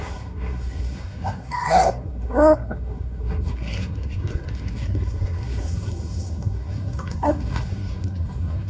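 Three-week-old Dogo Argentino puppies giving short, high, wavering whines: two close together about one and a half seconds in, the second the loudest, and a fainter one later on, over a steady low hum.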